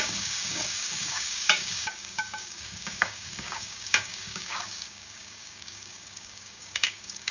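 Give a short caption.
Sliced mushrooms and halved cherry tomatoes sizzling in oil in a nonstick skillet, with a utensil stirring and clicking against the pan now and then.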